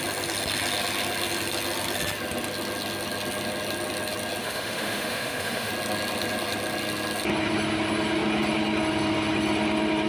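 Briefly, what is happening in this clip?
Belt-driven wood thickness planer running while red meranti boards are fed through it, a continuous loud machine drone. The sound changes abruptly a few times.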